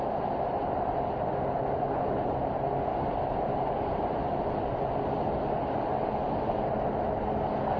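Motorcycle cruising at a steady highway speed: heavy wind rush on the camera microphone with the engine's steady drone beneath, no revving or gear changes.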